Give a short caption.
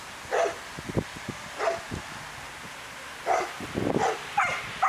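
Entlebucher Mountain Dog barking in short sharp barks.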